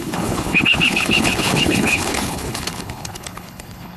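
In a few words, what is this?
pigeon wings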